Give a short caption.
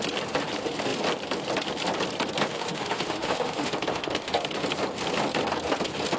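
Hail and heavy rain pelting a truck's roof, hood and windshield, heard from inside the cab: a loud, unbroken clatter of countless impacts.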